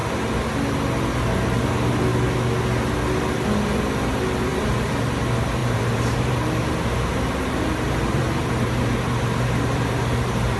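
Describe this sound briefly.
Steady low machine hum over an even hiss, unbroken throughout, from running shop machinery.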